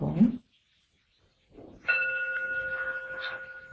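A meditation bell struck once about two seconds in. It rings on with several steady overtones that slowly fade.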